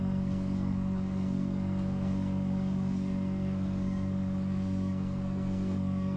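Yamaha F150 four-stroke outboard running steadily at about 5,700 RPM near wide-open throttle, the boat doing about 42 mph. It is heard from inside the boat's enclosed cabin, a constant drone that holds one pitch.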